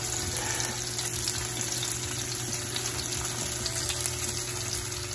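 Breaded menhaden (bunker) fillets frying in hot olive oil in a nonstick pan: a steady sizzle.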